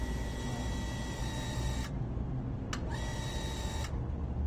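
Shimizu booster water pump running, a steady electric motor whine over a low hum. Its higher tone drops out briefly twice, with a sharp click between. The pump keeps running while the valves to the floors are open, the sign of a leak on one floor's line.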